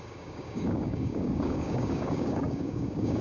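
Kubota DC93 rice combine harvester running as it cuts, its engine and machinery noise mixed with wind rumbling on the microphone.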